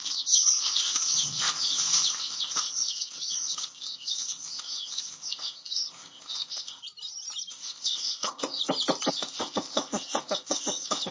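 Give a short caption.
A crowd of newly hatched chicks peeping constantly in rapid, high-pitched chirps.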